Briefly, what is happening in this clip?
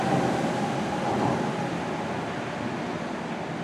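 Rubber-tyred Sapporo subway train pulling out of the station, its motors whining in a single tone that rises steadily as it accelerates away. The sound fades as the train recedes.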